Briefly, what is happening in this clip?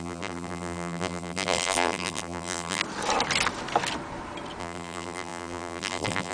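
Metal clock parts being handled: irregular clicks, knocks and rattles from a wall clock's brass movement and brass weight shells.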